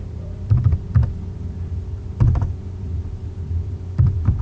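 Computer keyboard typing: a handful of separate keystrokes with pauses between them, some close together in quick pairs.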